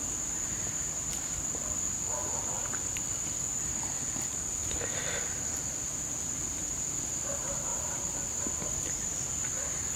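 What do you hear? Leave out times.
Insects trilling in one steady, high-pitched drone, with faint short rustles and taps over it.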